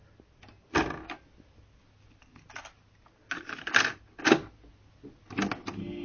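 Plastic clicks and knocks of a National Panasonic RQ-516S boombox's cassette deck as a cassette is loaded and the cassette door is pushed shut: a few separate sharp clicks, the loudest about half a second in and around four seconds in. Near the end a key clunks and a steady hum with tape hiss starts.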